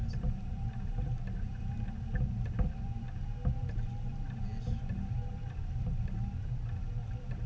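Muffled low rumble of water and hull noise from a pedal fishing kayak under way, heard through a GoPro's waterproof housing, with a faint steady whine above it. A couple of small knocks come around the middle.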